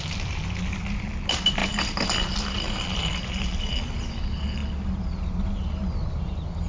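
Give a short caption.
Steady low rumble of a waterfall, broken by about five sharp clinks that ring briefly.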